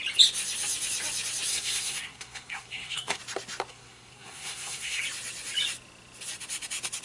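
Cotton pad rubbing dry soft pastel into paper in quick back-and-forth strokes, a dry scratchy hiss. It comes in two spells, over the first two seconds and again around five seconds in, with a few light ticks in between.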